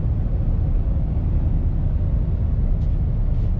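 Kenworth T680 semi truck driving, heard from inside the cab: a steady low rumble of engine and road noise.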